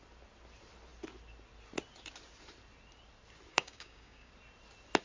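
Pressure flaking of a Bergerac flint arrowhead: flakes snap off the edge under a hand-held pressure flaker, four sharp clicks spaced a second or two apart, the two near the end loudest.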